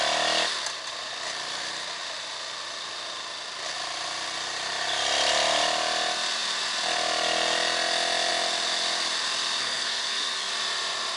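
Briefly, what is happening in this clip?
Ducati Streetfighter's L-twin engine at track speed, heard from a camera mounted on the bike, its note rising and falling several times with throttle and gear changes. Heavy wind rushing over the microphone covers it throughout.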